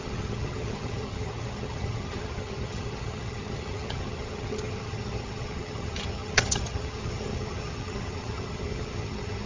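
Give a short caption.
Steady low mechanical hum of running aquarium equipment.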